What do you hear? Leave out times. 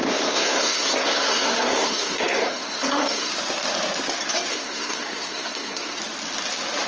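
Millet adai flipped onto a hot, oiled dosa griddle.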